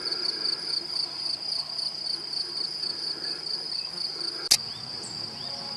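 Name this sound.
insects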